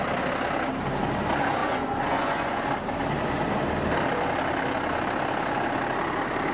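Tow truck's engine running steadily at close range, a continuous mechanical drone.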